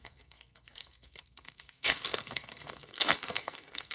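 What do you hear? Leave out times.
Foil wrapper of a Panini Chronicles Draft Picks trading card pack crinkling and tearing as it is ripped open by hand.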